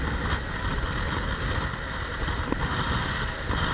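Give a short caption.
Grady-White boat running at speed.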